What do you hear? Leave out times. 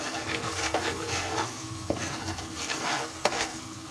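Onions, ginger-garlic paste and turmeric sizzling in oil in an aluminium karahi, a metal spatula stirring and scraping against the pan again and again. The masala is being fried to cook out its raw taste.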